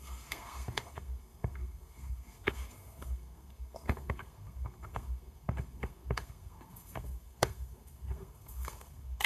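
Correction pen tip pressed and dabbed on paper: irregular light clicks and taps, over a low hum, with a couple of louder clicks near the end as the pen is handled.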